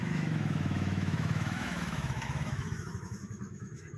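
Motorcycle engine running close by, then easing down and getting quieter about two and a half seconds in.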